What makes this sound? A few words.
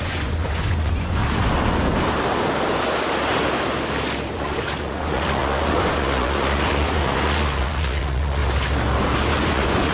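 ocean waves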